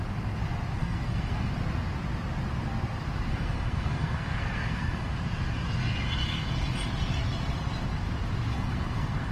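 Steady low rumble of city street traffic, with cars and a scooter standing in a queue. A faint higher whine rises briefly about five and a half to six and a half seconds in.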